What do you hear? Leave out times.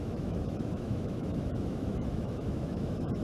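Steady rush of surf breaking on a sandy beach, mixed with wind buffeting the microphone.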